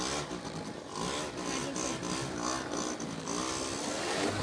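Quad's engine running under way, its pitch wavering up and down with the throttle.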